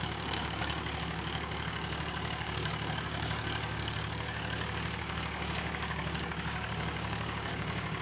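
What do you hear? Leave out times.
Powertrac Euro 50 tractor's three-cylinder diesel engine running steadily as it pulls a 2-metre rotavator tilling soil.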